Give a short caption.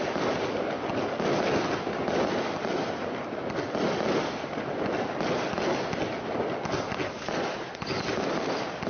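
Brothers Pyrotechnics 'Fireworks Crazy' CE category 3 combination Roman candle firing a continuous rapid barrage of shots, the pops and bangs of the lifts and bursting stars following one another without a break.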